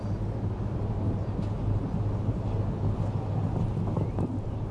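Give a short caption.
Steady outdoor background noise with a constant low hum.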